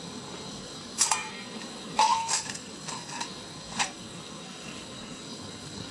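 Metallic clinks of a stainless steel camp pot being set onto a small propane canister stove: a sharp clink about a second in, a louder clatter of knocks a second later, then a couple of lighter taps.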